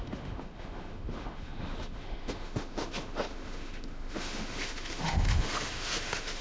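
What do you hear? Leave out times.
Footsteps and the handling of plastic grocery bags.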